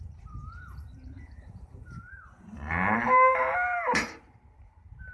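A single loud cattle moo about three seconds in, lasting about a second and a half and rising in pitch as it starts.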